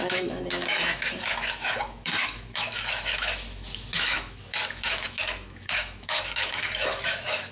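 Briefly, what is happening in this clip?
Metal spoon stirring chopped vegetables in vinegar and water in a nonstick frying pan, with repeated irregular clinks and scrapes against the pan.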